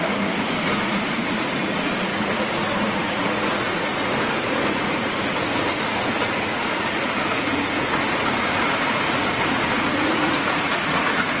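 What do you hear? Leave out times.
Tri-ang 00 gauge model trains running on the layout: a steady whirr of the locomotive motors and the wheels rumbling on the track as a goods train and an express pass.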